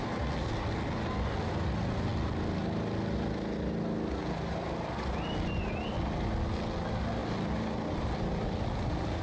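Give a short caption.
Low-flying helicopter's rotor and turbine engine, a loud steady drone overhead.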